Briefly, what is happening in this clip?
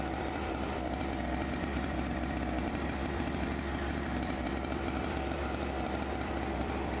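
Small go-kart engine running steadily while parked.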